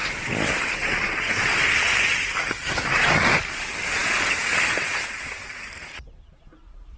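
Ferns and leafy undergrowth rustling and swishing loudly against the camera as it is pushed through them. The sound cuts off suddenly near the end.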